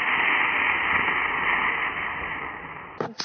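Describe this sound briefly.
Estes Viking model rocket lifting off on an A3-4 motor.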